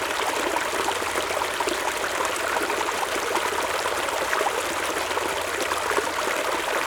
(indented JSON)
{
  "title": "Water Stream between H011 &, Hong Kong Trail Section, The Peak, Hong Kong - Water Stream between H011 & H012",
  "date": "2018-12-21 12:30:00",
  "description": "A water stream with a wooden bride located between H011 and H012, running towards Pok Fu Lam Reservoir. You can hear the clear water running sound from the close miked recording.\n位於標距柱H011和H012中間流向薄扶林水塘的石澗，有一座小木橋。你可以聽到近距錄音下清晰的流水聲。\n#Water, #Stream, #Bird, #Plane",
  "latitude": "22.27",
  "longitude": "114.14",
  "altitude": "252",
  "timezone": "Asia/Hong_Kong"
}